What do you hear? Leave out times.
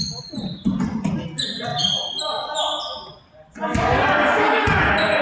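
A basketball is dribbled on a hardwood gym floor, its bounces ringing in the large hall, amid many short high squeaks from sneakers on the court and players' and coaches' voices calling out.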